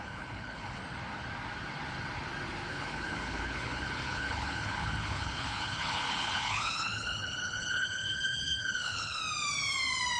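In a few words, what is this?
siren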